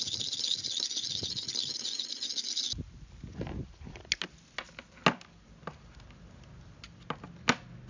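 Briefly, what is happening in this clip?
Compressed-air spray gun spraying paint, a steady hiss over a steady motor hum. After a cut, a handheld butane torch hisses as it heats screws in a metal pan.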